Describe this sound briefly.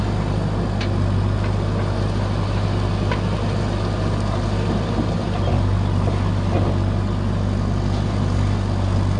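JCB 3DX backhoe loader's diesel engine running steadily while the backhoe digs, with a few faint clicks.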